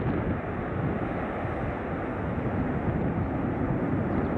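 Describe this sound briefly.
Airbus A319-112's CFM56-5B jet engines in reverse thrust during the landing rollout: a loud, steady jet rush.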